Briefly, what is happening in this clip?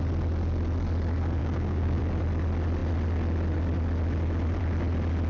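A fishing boat's engine running steadily: a loud, constant low drone.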